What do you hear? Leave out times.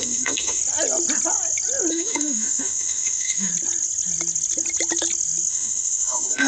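Crickets chirring in a steady high band.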